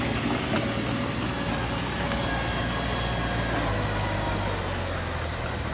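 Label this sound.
diesel engine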